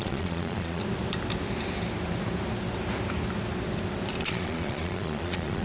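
Steady low background rumble with a faint steady hum, and a few light clicks as a small bulb and a plastic-and-chrome cab-light housing are handled, the clearest about four seconds in.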